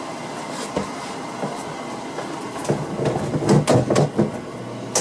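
Knocks and clatter of objects being handled, bunched together about two and a half to four seconds in, then a single sharp click near the end, over a steady background noise.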